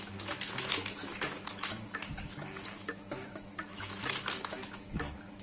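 Plastic packaging crinkling and rustling in the hands as marshmallows are taken out, an irregular rapid run of small crackles.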